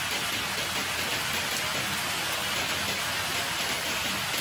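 Steady rain falling on a wet concrete yard, an even hiss with no breaks.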